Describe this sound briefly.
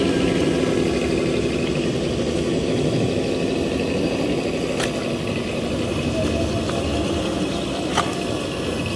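Electric motor and gears of an RC scale rock crawler whirring steadily as it creeps over rocks.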